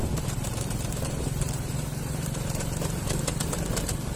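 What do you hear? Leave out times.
A motor vehicle engine running steadily: a constant low drone with road noise over it.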